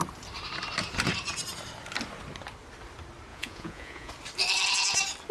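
A goat bleating once, loudly and with a quaver, about four and a half seconds in. Before it come a few sharp clicks and knocks of a door latch as a door is opened.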